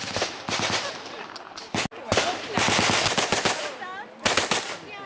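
Bursts of fully automatic submachine gun fire, with a rapid, dense burst about two and a half seconds in. A voice is briefly heard near the end.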